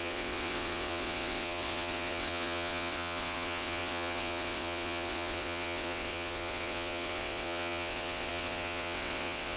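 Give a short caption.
Lydsto W2 robot vacuum running as it cleans a tile floor: a steady whir with a constant hum.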